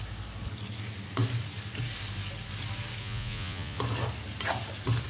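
Raw chicken pieces sizzling in hot oil in a kadai while a slotted metal ladle stirs them, scraping against the pan several times. This is the start of frying the chicken in oil alone, without water.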